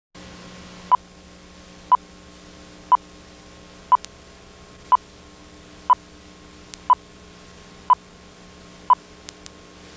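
Countdown leader beeps on a television commercial slate: nine short, identical high beeps exactly a second apart, over a faint low steady hum.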